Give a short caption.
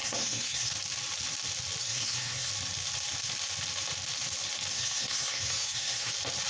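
Cut pointed gourd (parwal) pieces frying in oil in a wok, sizzling steadily with fine crackles.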